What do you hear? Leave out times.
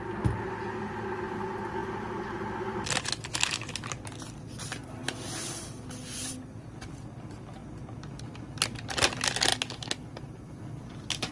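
Foil sachet torn open and crinkled, and powdered drink mix poured from it into a ceramic mug, with scattered clicks and knocks of handling.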